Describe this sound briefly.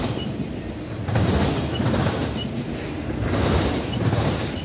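Diesel freight train approaching and passing close by.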